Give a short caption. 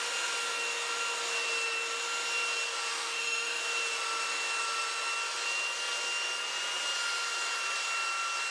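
Skil handheld belt sander with a 50-grit belt running steadily, a motor whine over the rasp of the belt grinding dried ink off a carved wooden sign. The whine wavers slightly now and then as the sander is pressed into the work.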